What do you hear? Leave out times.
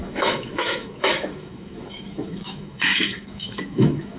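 Cutlery and dishes clinking at a dinner table.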